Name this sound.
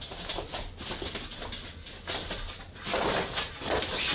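fabric rustling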